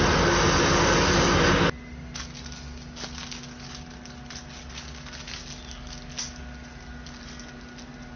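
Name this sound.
power tool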